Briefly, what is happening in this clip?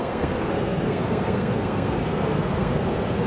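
Floodwater rushing steadily in a river in full spate, a loud, even noise with no let-up.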